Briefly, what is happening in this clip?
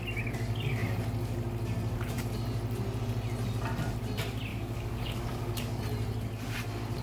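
Small birds chirping over a steady low hum, with a few sharp metallic clicks as charcoal is raked and the cooking grate is set in place on the smoker.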